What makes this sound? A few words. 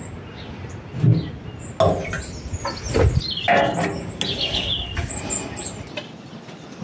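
bird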